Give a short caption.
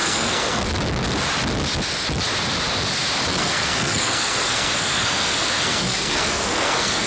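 Airflow rushing over the camera microphone of a paraglider in flight: loud, steady wind noise.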